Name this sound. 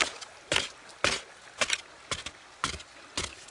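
digging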